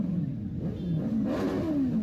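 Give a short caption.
Motorcycle engines being revved over and over: quick throttle blips, each rising sharply in pitch and falling away, several overlapping.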